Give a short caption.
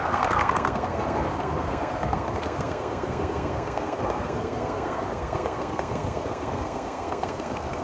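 A 1/8-scale ride-on live-steam train rolling along the track: a steady rumble and rattle of wheels on rail.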